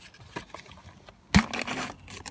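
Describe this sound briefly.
A Pringles can being opened: the foil seal tearing and crinkling in a run of sharp, irregular crackles and clicks.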